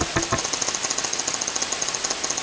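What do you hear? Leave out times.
Paintball markers firing.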